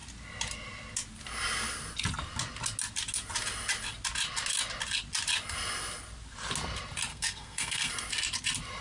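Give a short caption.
Small tool scraping and clicking against the plastic connectors and contacts of a coffee machine's wiring, in an irregular run of quick small clicks and scratches: oxidised connectors being cleaned.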